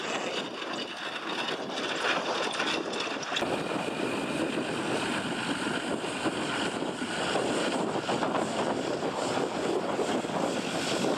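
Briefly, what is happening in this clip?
Steady engine noise from vehicles working at the scene, mixed with wind on the microphone.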